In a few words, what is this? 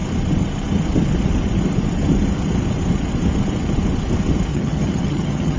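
aircraft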